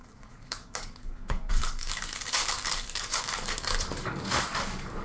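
Upper Deck hockey trading cards handled and flipped through by hand, with crinkling of pack wrappers: a few sharp clicks about a second in, then a busier stretch of rustling and crinkling.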